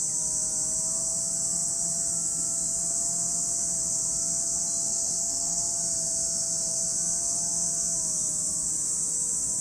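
Cicadas singing in a steady, high-pitched chorus with no breaks. Underneath, a fainter steady droning hum holds its pitch and dips briefly near the end.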